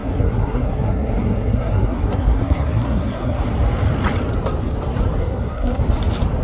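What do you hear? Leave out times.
Steady low outdoor rumble.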